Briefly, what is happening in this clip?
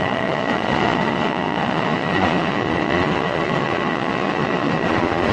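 A Long Island Rail Road M7 electric multiple-unit train running past the platform: a steady rumble of wheels on rails, with a high steady whine and a fainter tone that slowly rises in pitch.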